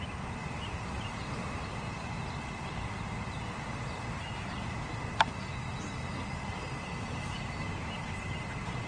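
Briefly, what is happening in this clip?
Outdoor field ambience: a steady faint high hum over a low rumble.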